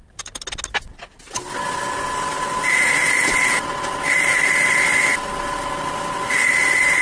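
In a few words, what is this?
lathe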